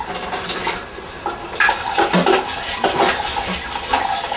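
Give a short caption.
Scattered clinks and clatter of a metal spoon against dishes while someone eats, with light rustling.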